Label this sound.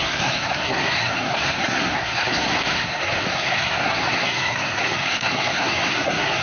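water splashing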